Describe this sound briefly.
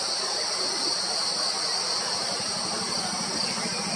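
Forest insect chorus.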